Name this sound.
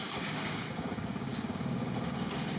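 engine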